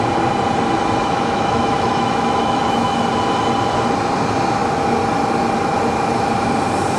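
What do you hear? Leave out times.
700-series Rail Star shinkansen running slowly alongside the platform and drawing to a stop.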